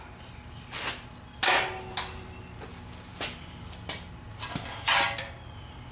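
Metal hand tools and engine parts clicking and clinking as the distributor drive gear is worked into an air-cooled VW 1600 engine case: a handful of separate sharp clicks, the loudest nearly two seconds in, and a short rattle about five seconds in.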